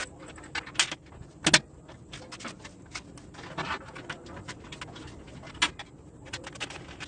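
Small steel bolts and nuts clinking against the sheet-steel wall of an offset smoker's main chamber as they are picked up and fitted: scattered sharp metallic clicks, the loudest about one and a half seconds in.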